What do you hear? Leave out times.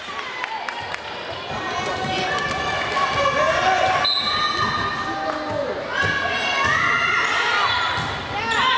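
Volleyball game in an echoing gymnasium.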